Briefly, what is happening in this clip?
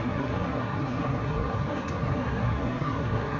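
Steady machine hum made of several pitched tones, with a few faint ticks.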